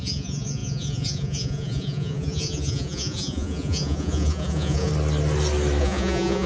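A motor vehicle's engine running with a low hum that grows louder about halfway through and is loudest near the end, over small birds chirping.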